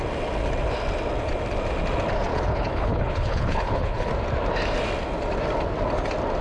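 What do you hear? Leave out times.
Wind rushing over an action camera's microphone with road-bike tyres humming on tarmac, a bicycle ridden at speed.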